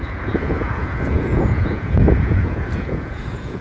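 Steady low outdoor rumble, with a single sharp thump a little after two seconds in.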